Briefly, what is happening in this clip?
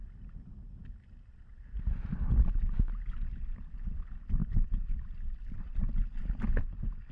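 Wind buffeting the microphone over the rush and slap of choppy water against a Long Haul Mark 2 sailing kayak's hull and outrigger floats as it sails in a 15 mph wind.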